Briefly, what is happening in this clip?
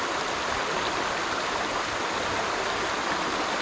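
Small creek's water running steadily over rocks: an even, unbroken rushing hiss.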